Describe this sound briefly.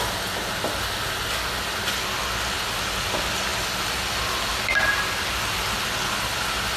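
Chicken, bell pepper and onion sizzling steadily in a stainless steel wok as they are stirred with a wooden spatula, with a few light knocks.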